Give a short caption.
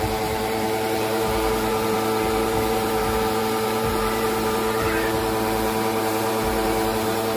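Black+Decker electric pressure washer running with the trigger held, spraying soapy water through a foam-cannon bottle. The motor rises in pitch as it starts, runs at a steady pitch over the hiss of the spray.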